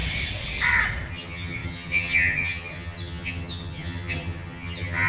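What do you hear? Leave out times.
Several birds calling outdoors.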